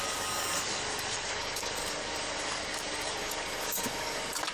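Car engine idling steadily, with a few short light clicks near the end.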